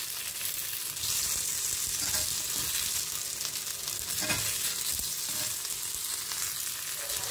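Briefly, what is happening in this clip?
Peanut-and-potato balls sizzling steadily in hot oil in a cast-iron appam pan, with a few light taps and scrapes of a steel spoon against the pan as the balls are turned over.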